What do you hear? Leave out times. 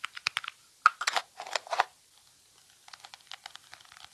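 Quick runs of light clicks and taps, with short pauses between the runs, made by hand on a small object for ASMR.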